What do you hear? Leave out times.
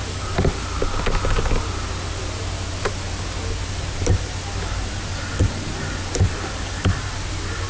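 Computer mouse buttons clicking: about nine short, sharp clicks at irregular intervals, over a steady low hum.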